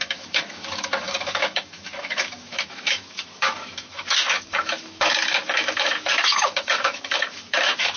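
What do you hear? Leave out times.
Scattered clicks and knocks of bar clamps being handled on a glued-up wooden panel.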